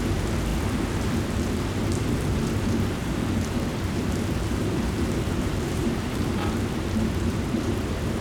Soundscapes > Urban
Rio de Janeiro - Rain and thunder
Field recording on a rooftop in Botafogo, Rio de Janeiro. Date: 2025/12/02 Time: 4 pm Recorder: Rode Wireless Pro w. internal microphones